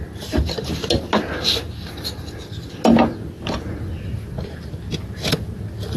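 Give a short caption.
A few sharp plastic clicks and knocks from hands working the wiring connector and loom at a throttle body.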